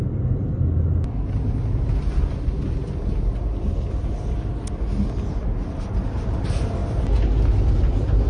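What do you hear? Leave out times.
Amtrak Superliner sleeping car rolling along the track, heard from inside.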